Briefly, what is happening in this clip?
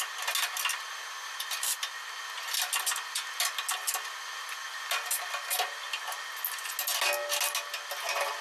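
Scattered, irregular metallic clicks and knocks of steel tools and parts being handled on a steel workbench, over a steady faint hum.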